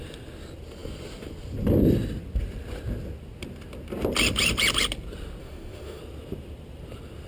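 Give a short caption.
Cordless impact driver running screws into a sheet-metal panel.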